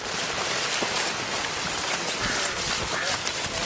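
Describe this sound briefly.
Outdoor shoreline sound of people walking sea kayaks down a concrete boat ramp: irregular footsteps and scuffs, small waves at the water's edge, and wind on the microphone, with a voice or two.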